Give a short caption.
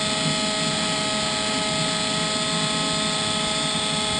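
Homemade turbocharger-based gas turbine running steadily with only its nylon reduction gears as a load: a loud, even rush with several steady whining tones.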